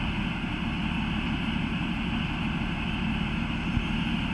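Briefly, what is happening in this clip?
Class 153 diesel railcar's Cummins engine idling steadily.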